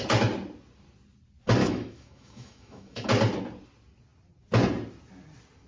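Pelvic drop section of a chiropractic drop table clunking down again and again under the chiropractor's adjustment thrusts, about every one and a half seconds. Loud sharp clunks alternate with softer doubled ones.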